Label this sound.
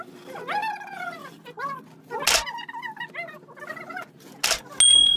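trowel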